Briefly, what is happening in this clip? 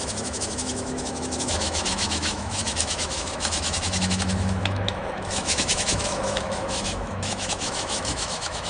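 Wet scrubbing of toy pistol parts in soapy foam, with a bristle paintbrush and with fingers rubbing the frame and grip panel. It makes a close, continuous, fast scratchy rubbing sound.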